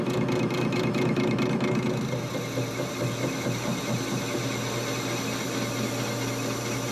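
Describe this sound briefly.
Metal lathe running as it takes a cut on a steel nut, turning down the outside. It is louder.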